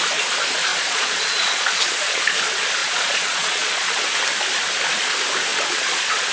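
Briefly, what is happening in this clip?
Shallow creek water trickling and running over rock shelves, a steady flowing sound.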